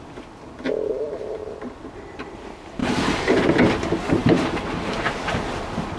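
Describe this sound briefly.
Handling noises of a plastic roof-vent trim frame being fitted back into a van ceiling.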